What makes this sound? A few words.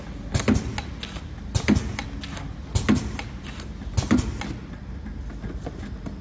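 labeling machine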